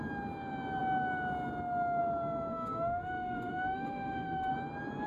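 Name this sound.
siren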